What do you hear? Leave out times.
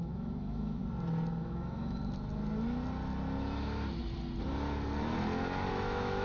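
Mercedes CLK55 AMG's 5.4-litre V8 heard from inside the cabin, pulling hard at full throttle from a roll.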